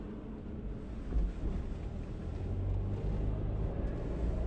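A car driving slowly, heard from inside the cabin: a low, steady engine and road rumble that grows a little louder about halfway through.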